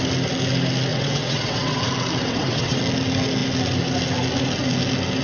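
Glassworking bench torch flame hissing steadily as a glass rod is heated in it, with a steady low hum underneath.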